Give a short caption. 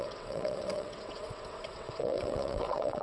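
Muffled underwater water noise picked up by a camera held below the surface.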